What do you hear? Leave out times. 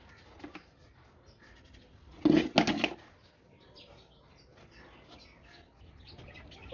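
Sharp metallic clacks and knocks from a homemade magnetic welding holder being handled on a bench and snapping against a steel pipe and a flat steel bar.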